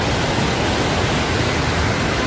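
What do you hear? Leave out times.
The Rhine Falls, a large river waterfall, rushing steadily: an even, unbroken wash of falling-water noise.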